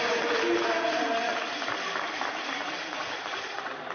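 Many voices of young players and spectators shouting and chattering, echoing in a sports hall, with a few drawn-out shouts in the first second and a half.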